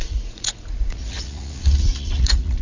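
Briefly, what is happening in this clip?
Electric trolling motor humming steadily.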